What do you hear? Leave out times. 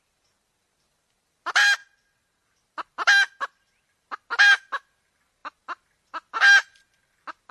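Junglefowl hen calling.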